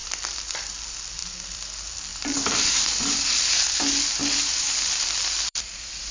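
Onions and ground spices frying in oil in a nonstick pan with a steady sizzle, while a wooden spatula stirs and scrapes the pan; the sizzle grows louder about two seconds in as the mixture is stirred. This is the spice base of a curry being fried.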